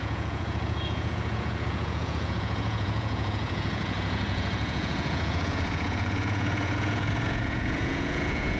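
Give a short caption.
Royal Enfield Interceptor 650's parallel-twin engine on its stock exhaust, heard from the saddle.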